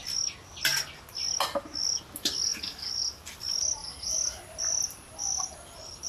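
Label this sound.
insect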